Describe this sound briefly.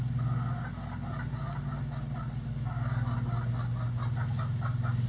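Backyard chickens calling in a coop.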